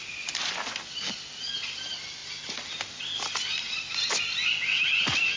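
Birds calling in the forest: runs of short, high chirps that grow busier in the second half. A few sharp knocks and rustles are scattered through, from the rope and branches being handled.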